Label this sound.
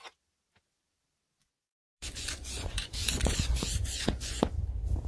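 axe sharpener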